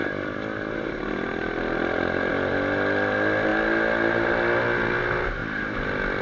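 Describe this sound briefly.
A 125 cc pitbike's single-cylinder four-stroke engine running under throttle while riding. Its pitch climbs gradually.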